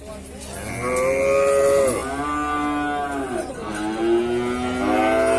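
Cow mooing loudly: a long, drawn-out call in several stretches that bend in pitch, starting about a second in.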